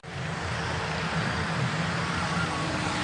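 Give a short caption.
Diesel tractor engine running steadily close by.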